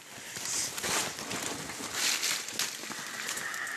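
Dry leaves, twigs and brush crackling and rustling as someone pushes through forest undergrowth on foot, with a sharp snap of a stick about three seconds in.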